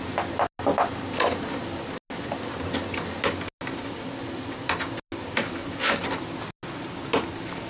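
Light, irregular clicks and taps as a hamster moves a hard biscuit over a wooden floor and into a cardboard box, over a faint steady hum. The sound drops out briefly about every second and a half.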